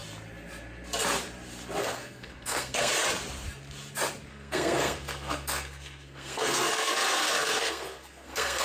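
Shovel scraping across a stall floor and scooping and tossing gravel: a string of gritty scrapes and rushes, the longest lasting over a second about six and a half seconds in.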